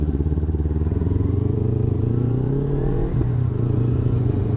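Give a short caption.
Motorcycle engine running on the road, fading in from silence.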